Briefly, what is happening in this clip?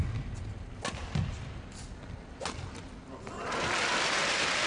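Badminton rally.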